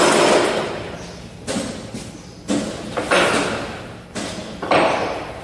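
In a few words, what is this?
knocks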